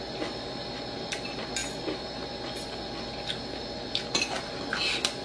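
A metal spoon and fork tapping and scraping against a ceramic bowl while eating: scattered light clicks, more frequent in the last couple of seconds.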